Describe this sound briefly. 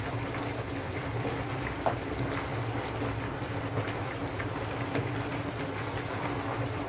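Chicken curry with yogurt sizzling and bubbling in a pan on the stove: a steady crackle over a low hum, with a couple of light clicks.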